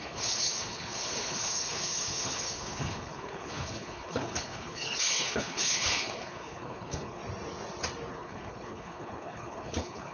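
Hankyu 8000 series electric train running, heard from inside the front car: a steady running noise with irregular sharp clicks and knocks from the wheels and rails, and short bursts of hiss about four and a half to five and a half seconds in.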